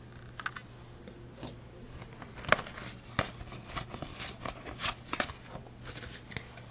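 Basketball trading cards handled and sorted by hand: faint, scattered clicks and flicks of card stock for a few seconds, over a low steady hum.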